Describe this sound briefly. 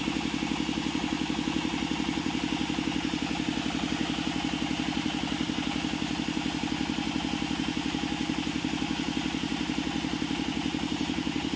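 Small single-cylinder stationary diesel engine running steadily under load, driving a vertical band saw that is cutting a wooden beam.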